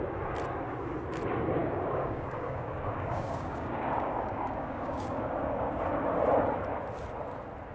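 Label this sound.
jet airliner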